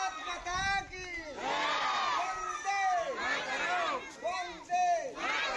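A crowd shouting patriotic slogans together at a flag salute: loud chanted calls, one about every second.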